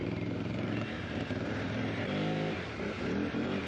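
Off-road vehicle engine under hard load in mud, revving with its pitch rising and falling twice in the second half.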